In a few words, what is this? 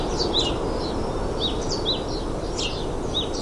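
bird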